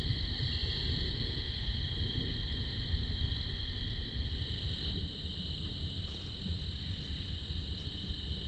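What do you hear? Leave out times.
Night chorus of crickets, a steady high-pitched trilling that never lets up.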